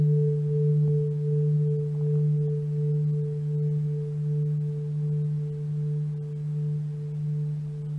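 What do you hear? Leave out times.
Large bronze bowl bell ringing on after a single strike: a strong low tone with a fainter higher tone above it, slowly fading, its loudness pulsing with a slow regular waver.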